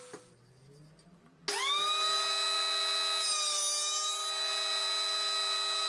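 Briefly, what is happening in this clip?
Electric woodworking saws cutting oak boards.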